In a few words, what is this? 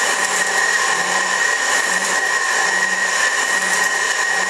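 metal shaper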